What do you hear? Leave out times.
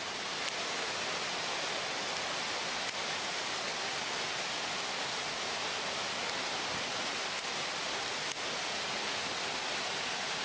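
Steady rushing of Class IV whitewater rapids, a loud, even hiss that holds at one level throughout.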